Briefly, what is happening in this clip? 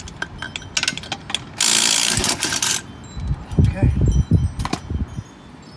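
Lug nuts on a golf cart's front wheel being undone with a socket wrench.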